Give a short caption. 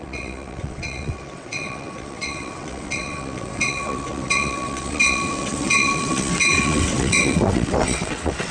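A Metra bilevel commuter train rumbles into the station and rolls past, slowing, with wheels squealing on the rails.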